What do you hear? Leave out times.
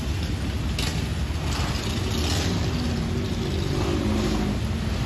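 A line of motorcycles, mostly cruisers, riding slowly past one after another, their engines making a loud, steady low rumble.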